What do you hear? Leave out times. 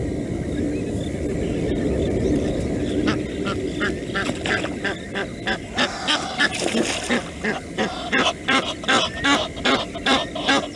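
Blacksmith lapwing giving its sharp, metallic "tink" alarm calls over and over.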